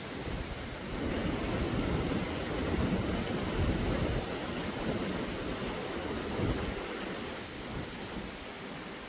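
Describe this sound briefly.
Loud, steady rushing of a mountain river, with gusty wind buffeting the microphone.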